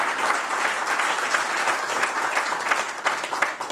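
Audience applauding, dense at first, then thinning to scattered separate claps near the end.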